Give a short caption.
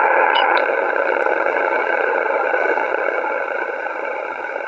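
Steady hiss of HF single-sideband air-traffic radio through a shortwave receiver.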